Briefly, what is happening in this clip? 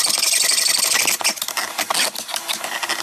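Hacksaw cutting through a 3/4-inch aluminum tube, a rasping run of back-and-forth strokes.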